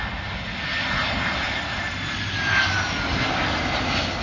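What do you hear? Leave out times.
Twin-engine jet airliner landing: a steady engine rush with a whine falling slowly in pitch, growing louder through touchdown and rollout.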